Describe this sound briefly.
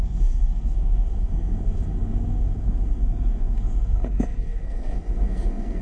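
Jeep driving on a paved road, heard from inside the cabin: a steady low rumble of engine and tyre noise, with a couple of short clicks late on.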